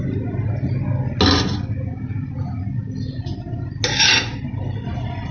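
A metal serving spoon knocks and scrapes against a metal cooking pot and plate as rice is dished out. There is a short clink about one and a half seconds in and a longer scraping clatter about four seconds in.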